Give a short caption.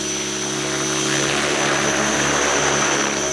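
Align T-Rex 600 electric RC helicopter coming down to land: the steady whine of its electric motor and the whoosh of the main rotor blades grow louder as it descends and nears.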